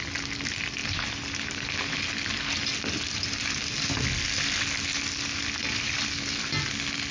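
Boneless chicken pieces and mixed vegetables (peas, corn, carrots) sizzling in hot oil in a wok over high heat, with a spatula stirring and knocking against the pan now and then. The sizzle drops away sharply about a second before the end.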